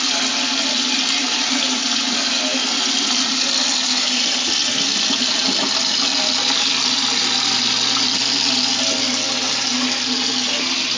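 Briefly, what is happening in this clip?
Water running steadily from a tap into a kitchen sink drain.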